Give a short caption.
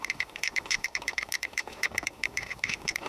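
Mountain bike clattering and rattling over a rough dirt trail, heard through the rider's action camera: a dense run of fast clicks and rattles.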